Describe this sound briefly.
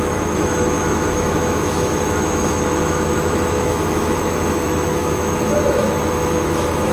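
Steady background hum and hiss with a faint, steady high-pitched whine, and no distinct events.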